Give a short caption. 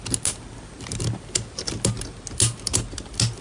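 A small screwdriver and metal parts of a cassette tape mechanism clicking and tapping while the tape head is being removed.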